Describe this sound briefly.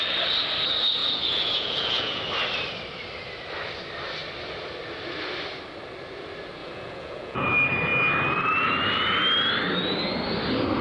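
General Dynamics F-111 jet with twin TF30 turbofans: a high jet whine that falls in pitch and fades as the aircraft passes.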